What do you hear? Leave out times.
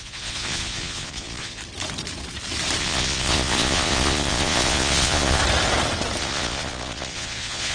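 Strong wind gusts buffeting a Durston X-Mid 2P trekking-pole tent, heard from inside as the fly fabric flaps and shudders.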